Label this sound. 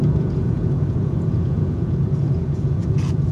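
car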